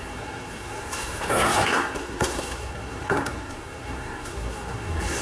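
A moped wheel, tyre and brake disc on, being handled and laid flat onto wooden blocks: a clattering clunk about one and a half seconds in, then two sharp knocks shortly after.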